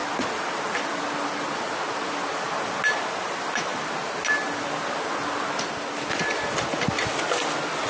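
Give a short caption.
A small hand pick striking into soil while a hole is dug: irregular sharp knocks, some with a brief metallic ring.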